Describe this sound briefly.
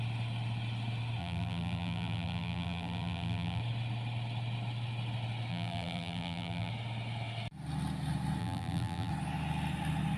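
New Holland combine harvester diesel engines running at a steady speed.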